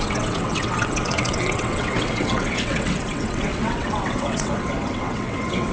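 Aquarium water trickling and dripping steadily, with many small splashes.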